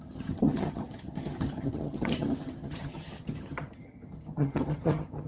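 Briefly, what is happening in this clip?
A large cardboard shipping box being worked open by hand at its top flaps: irregular scraping, rustling and crinkling of cardboard, with several sharp knocks against the box.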